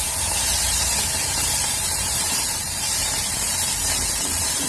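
Thuthuvalai leaves just added to hot oil in a steel kadai, sizzling loudly and steadily as they fry.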